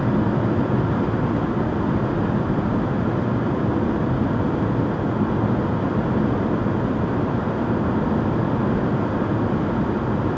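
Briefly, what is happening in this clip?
Steady road and engine noise inside a vehicle's cabin as it cruises along a paved highway, tyres running on asphalt at an even speed.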